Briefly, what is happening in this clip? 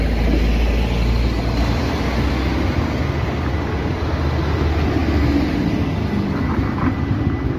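A Stadler FLIRT electric train passing over the level crossing.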